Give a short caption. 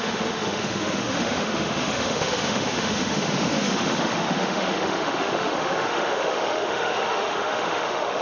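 Steam locomotive and its passenger coaches passing close at speed: a steady rushing rumble with wheel clatter over the rails.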